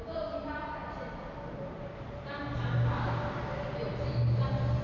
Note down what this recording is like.
underground tunnel, The train runs through, Traffic sound, Zoom H2n MS+XY